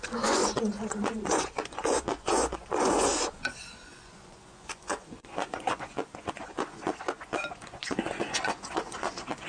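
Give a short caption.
Close-up eating sounds: noodles and broth slurped from chopsticks and a spoon, with many short chewing and lip-smacking clicks between the slurps.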